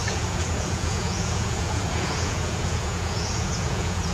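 Outdoor ambience: a steady low rumble under an even hiss, with a faint high chirp repeating about once a second.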